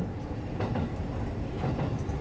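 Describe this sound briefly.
A JR West 207 series electric commuter train running at speed, heard from inside the driver's cab.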